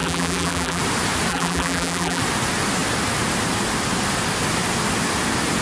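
Fast mountain river rushing over boulders: a steady, even white-water rush that cuts in abruptly at the start.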